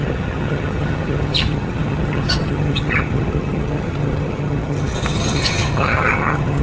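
Birds chirping: a few short chirps that fall in pitch one and a half to two and a half seconds in, then a harsher, noisier call about five and a half seconds in, over a steady low hum.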